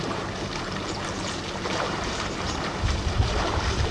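Steady hiss of wind on a camcorder's microphone, with a low buffeting rumble about three seconds in.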